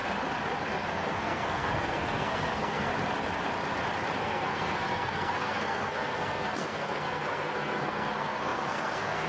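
Steady, loud din of idling vehicle engines, cars with a coach and trucks among them, with two faint ticks, one just after the start and one about three-quarters of the way through.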